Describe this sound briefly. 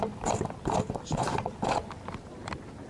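Handling noise from an action camera being fitted onto a tripod.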